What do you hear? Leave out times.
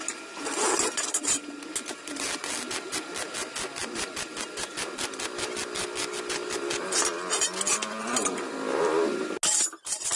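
Arc welding on steel square tubing: the arc crackles and sputters in a dense, irregular stream of sharp clicks.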